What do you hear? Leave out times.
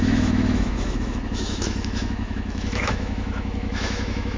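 Yamaha Ténéré 700's parallel-twin engine running as the motorcycle is ridden on a rough sandy dirt road, its pitch rising and falling with throttle and gear changes.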